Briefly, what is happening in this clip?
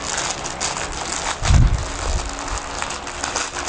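Clear plastic wrapping crinkling and crackling as it is handled and peeled off a small wallet.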